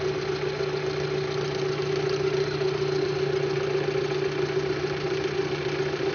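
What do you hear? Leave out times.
Small metal lathe running at a constant speed while a spinning hob cuts teeth into a worm gear blank: a steady motor hum and whine over a continuous hiss.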